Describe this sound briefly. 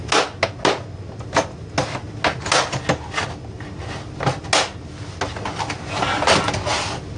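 Plastic clip tabs of an LCD monitor's back housing snapping and clicking as a plastic pry tool works around the seam.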